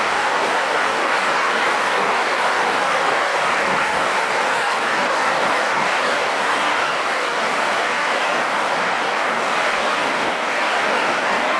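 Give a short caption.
Mountain river rushing over rocks and small rapids.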